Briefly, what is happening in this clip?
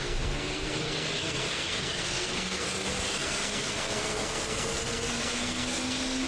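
Kintetsu electric train accelerating: its traction-motor whine rises steadily in pitch over the running noise of the wheels.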